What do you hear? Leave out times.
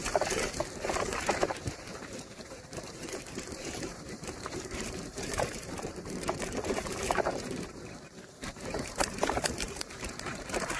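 Bicycle tyres crunching and rattling over a wet, stony dirt track in the rain.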